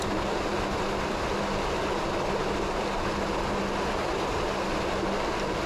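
Creek water rushing steadily over rocks in a shallow riffle.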